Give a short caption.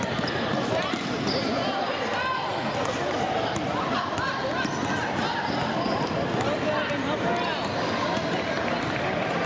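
Youth basketball game in a gym: a basketball bouncing on the hardwood floor under steady, indistinct talk from players and spectators.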